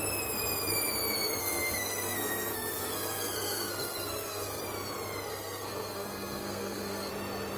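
Hisense front-loading washing machine winding down at the end of its spin cycle: the drum motor's high whine falls steadily in pitch as the drum slows, then levels off about six seconds in.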